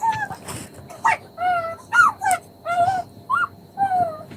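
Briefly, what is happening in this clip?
An animal whimpering.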